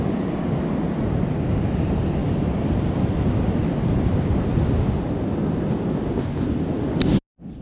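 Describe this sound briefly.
Surf washing onto a sandy beach.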